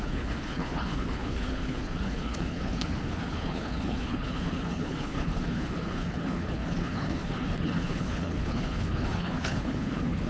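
Steady low rumble of railway-station ambience, with a single faint click about nine and a half seconds in.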